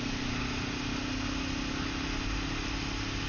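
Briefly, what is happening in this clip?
Motorcycle engine running steadily at low town speed.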